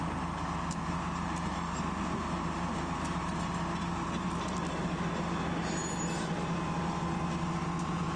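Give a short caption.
The diesel engine of a 1979 Bantam 366C hydraulic excavator runs steadily at working speed while the boom, arm and bucket are worked and the upper body swings.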